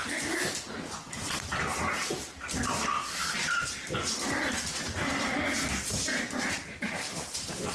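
An adult French Bulldog and a puppy play-fighting, making a continuous, irregular run of snuffling and grunting dog noises with a few short high squeaks about three seconds in.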